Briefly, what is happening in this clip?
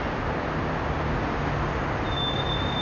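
Steady road traffic: cars driving along a multi-lane avenue and through the underpass below, a continuous rumble and tyre hiss.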